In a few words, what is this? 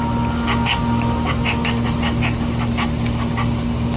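dog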